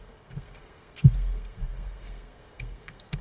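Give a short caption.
Dull thuds and knocks of feet stepping and shifting on a bass boat's carpeted front deck, close to the deck-mounted camera.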